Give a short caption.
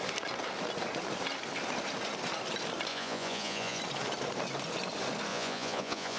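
Lump charcoal pouring out of a paper bag into a steel charcoal basket. The lumps make a continuous dense clatter and rattle as they tumble onto the grate and each other.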